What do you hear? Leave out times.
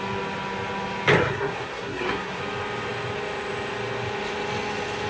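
Electric forklift's hydraulic pump motor humming steadily while the mast is worked in place, its pitch shifting as functions change.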